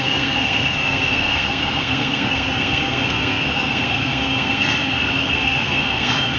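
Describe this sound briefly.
Steady mechanical hum with a thin, high whine held above it and no change in pitch or level.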